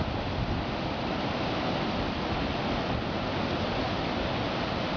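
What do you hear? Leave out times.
Yosemite Creek rushing over granite cascades just above the brink of Upper Yosemite Falls: a steady, loud wash of white water.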